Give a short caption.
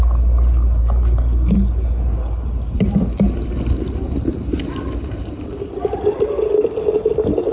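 Water being poured into glass jars of fruit and sugar, the stream running into the filling jar.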